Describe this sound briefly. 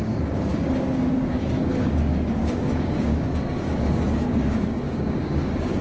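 Cabin of a 2005 Neoplan AN460LF dual-mode bus underway on diesel power, its Detroit Diesel Series 60 engine and the road giving a steady low drone.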